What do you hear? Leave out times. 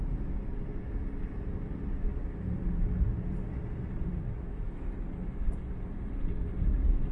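A car driving on an open asphalt road: the low, continuous rumble of the engine and tyres.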